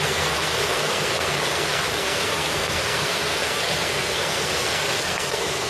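Steady, even hiss of water, cutting in abruptly and holding at one level throughout.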